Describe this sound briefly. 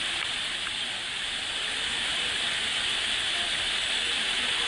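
Steady background hiss, like running water or a camera's own noise.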